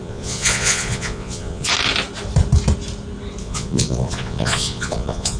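Raccoon eating almonds off a tile floor: scattered crunches and light clicks. There is a louder rough burst about one and a half seconds in, then a few low thuds, all over a steady low hum.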